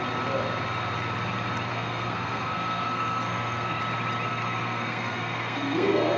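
HO-scale model freight train running past, with a steady diesel-engine-like rumble and hum, a thin steady whine above it, and a brief louder swell about six seconds in.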